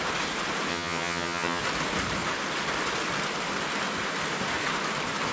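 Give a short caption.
Steady rainfall, an even hiss that does not let up, with a few faint scattered drip ticks.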